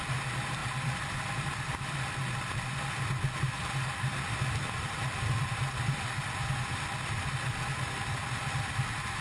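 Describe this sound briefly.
Kawasaki ZX-10R inline-four engine running steadily at freeway cruising speed, with wind rushing over the microphone.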